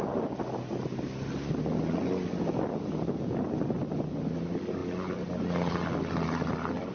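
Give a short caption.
Land Rover Discovery wading slowly through a deep water splash: its engine runs at steady low revs, pitch shifting slightly a few times, over the rushing wash of water pushed along its sides. Wind buffets the microphone.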